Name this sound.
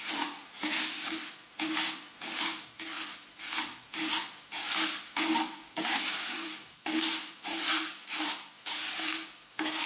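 spatula stirring sugar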